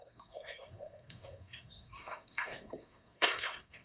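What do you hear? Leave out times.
A metal spoon clinking and scraping against a stainless steel plate, mixed with close-up chewing of fried rice, noodles and chilli chicken, in irregular short bursts.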